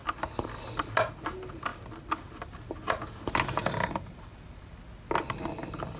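Small clicks and scrapes of a Phillips screwdriver turning the wire terminal screw on a plastic model train power pack, with a few sharper clicks, the loudest about a second in.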